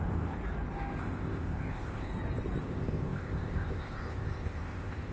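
Steady low engine rumble and general noise of a busy port quay, with no single sound standing out.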